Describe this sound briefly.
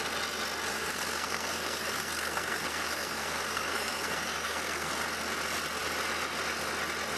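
Kaishan KL511 top-hammer rig drilling a blast hole in rock. Its Montabert HC170 hydraulic rock drill hammers continuously over the running engine of the rig, making a loud, steady, dense noise that holds even throughout.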